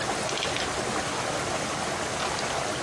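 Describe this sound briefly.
Small stream trickling steadily over rocks.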